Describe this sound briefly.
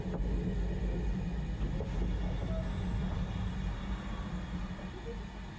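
LMS Black 5 4-6-0 steam locomotive close by: a steady loud rumble and hiss.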